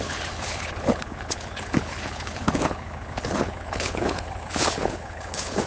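Footsteps and rustling of corn leaves and weeds as someone walks along the corn rows, with many small crackles over a steady low rumble.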